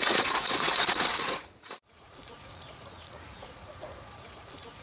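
Fried chicken drumsticks being shaken and tossed in a steel mixing bowl: a fast, loud rattling and scraping that cuts off after about a second and a half. After that, only faint scattered ticking remains.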